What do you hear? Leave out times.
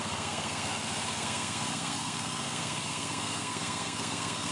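Large band sawmill running steadily as its band blade cuts lengthwise through a big log: a steady machine hum from the mill's drive under the hiss of the blade in the wood.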